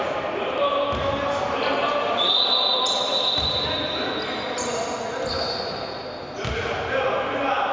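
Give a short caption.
Basketball game in a large, echoing sports hall: the ball bouncing on the wooden court, with players and spectators calling out throughout.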